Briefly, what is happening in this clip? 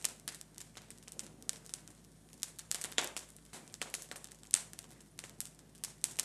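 Small open fire of dry twigs and branches crackling, with sharp, irregular snaps and pops.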